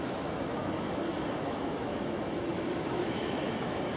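Steady, even din of a large, high-ceilinged lobby: a constant wash of noise with no distinct events.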